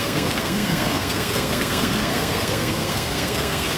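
Trevi Fountain's cascades splashing into the basin: a steady rush of falling water.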